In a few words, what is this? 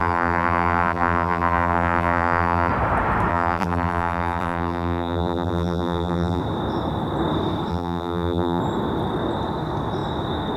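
jet airplane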